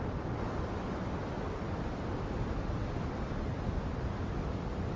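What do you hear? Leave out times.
Strong gale wind and breaking surf: a dense, steady rush of noise.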